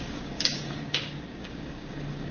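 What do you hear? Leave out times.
Plastic spoon clicking and scraping against a clear plastic cup of peach jelly, about six short clicks, over a low hum that comes and goes.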